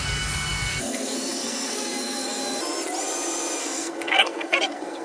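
A drill spinning a rubber valve stem against a painted saddlebag to rub off leftover reflector adhesive: a steady motor whine that shifts in pitch a couple of times as it loads up. About four to four and a half seconds in come a few short, high squeaks of the rubber on the paint.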